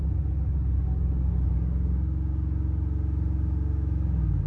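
Cammed 6.0-litre LS V8 (370 cubic inch, Comp cam, long-tube headers into a dual 3-inch exhaust) running steadily under light load as the pickup drives, heard from inside the cab. The engine note steps down slightly near the end.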